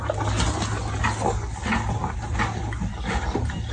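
A horse eating freshly pulled grass: faint, irregular crunching as it chews.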